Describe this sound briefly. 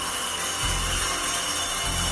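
Ryobi circular saw with a 40-tooth carbide-tipped blade cutting through a polycarbonate window panel: a steady high whine over a rasping hiss.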